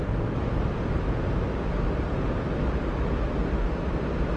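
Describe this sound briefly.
Steady low rumble of an R211A subway car heard from inside as it rolls slowly along the station platform.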